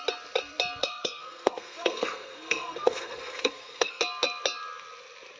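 Metal spatula clanking and scraping against a metal cooking pot while chicken is stirred, the pot ringing briefly after each strike. The strikes come in quick runs and stop about four and a half seconds in.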